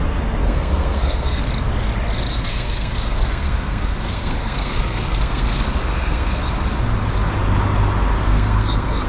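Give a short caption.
A car's steady engine and road noise while driving, a constant low rumble.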